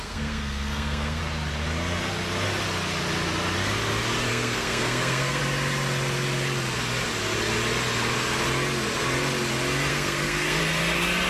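A 4WD's engine revving under load as it crawls up a steep, rutted mud climb, its pitch rising and falling slowly as the driver works the throttle.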